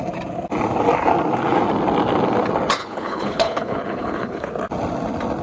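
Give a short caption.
Skateboard wheels rolling over rough asphalt with a steady grinding rumble, broken by several sharp wooden clacks of the board's tail popping and the board landing back on the street.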